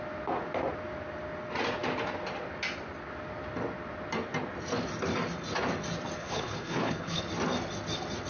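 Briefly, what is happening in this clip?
Hand wire brush scrubbing a freshly MIG-welded aluminium plate, cleaning the weld.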